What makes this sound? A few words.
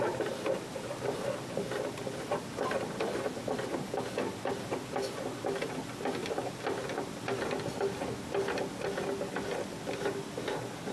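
toy ladder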